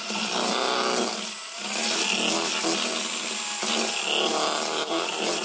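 Electric hand mixer running, its whisk beaters whipping eggs and sugar in a stainless steel bowl. The motor sound dips briefly about one and a half seconds in, and there are a few clicks of the beaters against the bowl.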